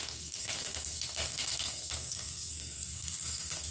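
Crushed cumin seeds sizzling and crackling in smoking-hot mustard oil in a kadhai, the tempering stage of a curry. The pops come thick at first and thin out after about two seconds.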